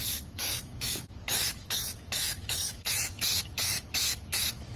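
Rust-Oleum aerosol spray paint can being sprayed in short, quick bursts, about three a second, stopping near the end.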